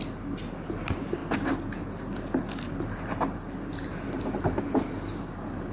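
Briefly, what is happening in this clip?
Wooden chopsticks working a bowl of instant ramyeon noodles, with scattered light clicks and taps against the bowl.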